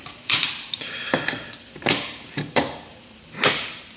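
About six sharp plastic clicks at irregular intervals from the sticks of the FX-816 P38's handheld transmitter being pushed up and down, the stick routine used to pair and calibrate the plane with the transmitter.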